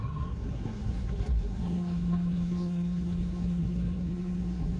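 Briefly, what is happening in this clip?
Telehandler's diesel engine running steadily, its note rising briefly a couple of times.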